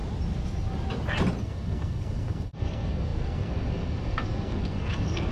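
Open narrow-gauge railroad car rolling along the track: a steady low rumble with faint clicks and squeaks of wheels and couplings. It breaks off for an instant twice, about three seconds in and near the end.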